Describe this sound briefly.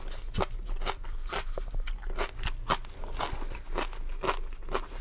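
Close-miked eating sounds: wet chewing of raw shrimp and flying-fish roe, with dense, irregular crackling and popping as the tobiko bursts. At times a plastic spoon scrapes across the tray.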